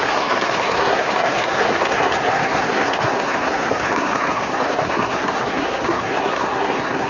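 Small mountain stream fed by snowmelt runoff, water trickling and splashing steadily over rocks.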